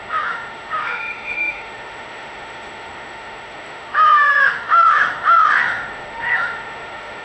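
A crow cawing: a few fainter caws, then after a pause three loud caws about half a second apart and one last fainter caw.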